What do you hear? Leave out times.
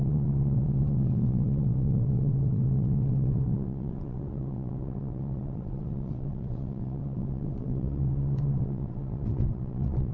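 Car driving on a highway, heard from inside the cabin: a steady engine hum over road noise.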